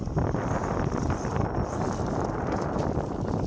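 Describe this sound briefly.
Arrma Kraton 8S 1/5-scale RC monster truck driving over loose gravel, heard through a camera mounted on its body. Its tyres and the stones make a dense crunching, rattling rumble.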